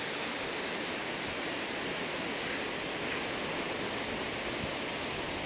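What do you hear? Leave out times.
Steady wash of surf breaking along the beach, mixed with a strong offshore wind blowing across the microphone.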